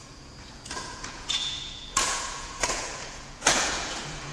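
Badminton rackets striking the shuttlecock in a fast doubles rally: about six sharp hits roughly every two-thirds of a second, each with a short ring, the hardest one near the end.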